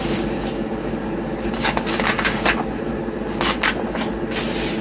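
Pages of a large picture book being flipped by hand: several faint paper rustles and flaps.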